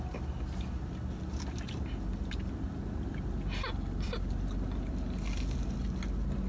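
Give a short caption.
Chewing and biting into burgers, with a few small clicks, over the steady low hum of a car cabin with the car running.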